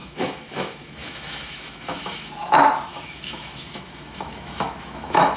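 A white ceramic pasta plate clinking and knocking on the countertop as it is handled and its rim is wiped with a paper towel: a few light knocks, then a sharp clink with a short ring about two and a half seconds in and two more near the end.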